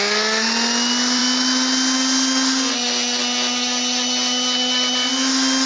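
Makita electric belt sander running at full speed with a steady high whine, sanding down a goat's overgrown hoof. It has just spun up at the start, and its pitch sags slightly between about three and five seconds in before climbing back.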